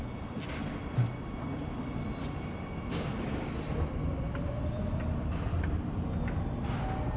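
Subway station escalator running: a steady low mechanical rumble, with a few light knocks and one loud thump about a second in.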